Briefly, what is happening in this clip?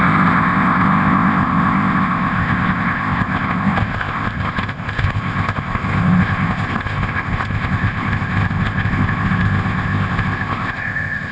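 Ski-Doo snowmobile engine running under way, its pitch rising and falling as the throttle is worked.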